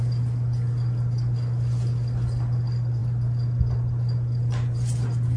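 A steady low hum throughout, with faint clicks and rustles of a glazed ceramic cup being turned in gloved hands about four to five seconds in.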